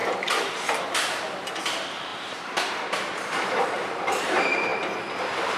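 Irregular knocks and clanks over a steady background hiss, the clatter of a factory workshop floor.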